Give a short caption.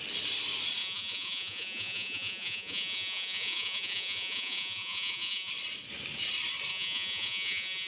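A steel sword blade being ground to an edge on a spinning abrasive grinding wheel.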